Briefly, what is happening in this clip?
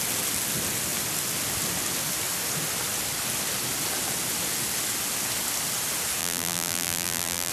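Hailstorm: a steady, even hiss of hail and rain falling.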